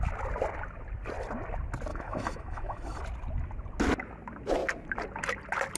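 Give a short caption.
Water sloshing and splashing as a person wades through a weedy pond and handles plastic bottles in the water.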